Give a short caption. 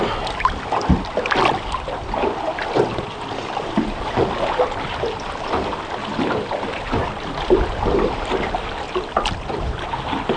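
Water lapping and slapping against the side of a small boat's hull, with scattered light knocks and small splashes.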